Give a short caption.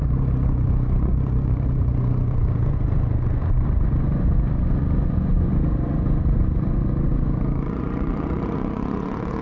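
KTM 690 SMC R's 690 cc single-cylinder engine through a Leovince SBK exhaust, under way on the road, its pitch rising and dropping several times as the rider accelerates and shifts gears, over steady wind and road rush.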